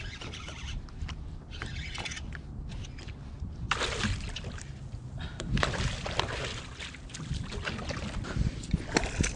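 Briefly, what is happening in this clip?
Water and wind noise around a fishing kayak at sea while a hooked fish is being brought in, with scattered clicks and knocks of gear handling.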